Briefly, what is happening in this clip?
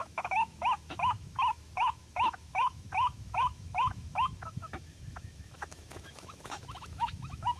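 White-breasted waterhen (ruak-ruak) calling.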